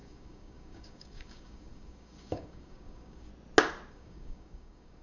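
Salt shaken from a small plastic container into a plastic blender jar of roasted peanuts: faint light ticking, then two clicks, the second sharp and the loudest about three and a half seconds in.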